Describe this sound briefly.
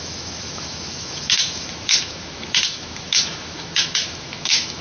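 Metallic clicks of an Uberti Walker percussion revolver's action as the hammer is cocked and the cylinder cycles by hand: about a dozen sharp clicks at irregular intervals, some in quick pairs. The action is being checked for free turning after cap fouling was cleared.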